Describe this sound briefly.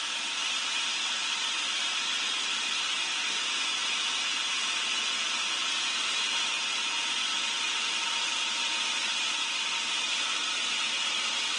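Sawmill band saw running and ripping lengthwise through a cempaka log, a steady high rushing saw noise that holds even throughout.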